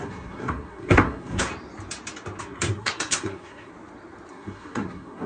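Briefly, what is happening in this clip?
Scattered light clicks and knocks of a Klein 11-in-1 screwdriver turning Torx screws out of a dryer's metal door bezel, with the tool and screws handled between turns.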